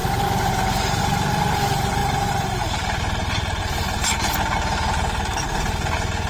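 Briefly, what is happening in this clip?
Tractor diesel engine running steadily under load.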